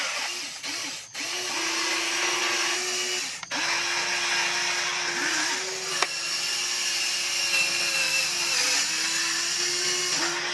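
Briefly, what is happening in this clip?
Electric motors of an RC tracked excavator whining as its boom, arm and bucket dig and its upper body swings. The pitch steps up and down as each motion starts and stops.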